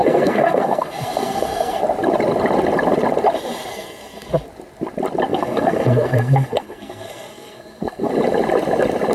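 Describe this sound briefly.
Scuba diver breathing through a regulator underwater.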